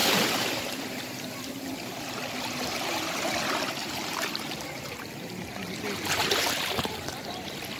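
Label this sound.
sea waves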